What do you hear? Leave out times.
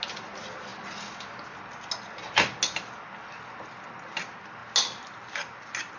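A metal utensil mashing boiled red-skin potatoes in a stainless steel pot, clinking and scraping against the pot's sides and bottom at irregular intervals, with a few louder clusters of clanks.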